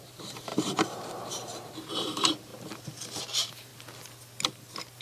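Plastic CD tray and loading mechanism of a NAD C540 CD player being moved by hand: a few sharp plastic clicks with some scraping and rubbing of plastic parts in between.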